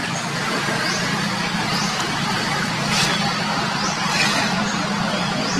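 Steady outdoor background hum with short high chirps repeating roughly once a second, and two sharp clicks near the middle.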